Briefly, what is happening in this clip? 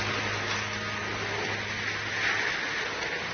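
Blizzard wind blowing as a steady hiss.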